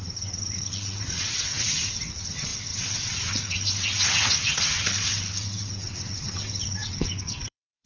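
Steady high-pitched insect trilling, with soft rustling as rice stalks brush past the phone. The sound cuts out for a moment near the end.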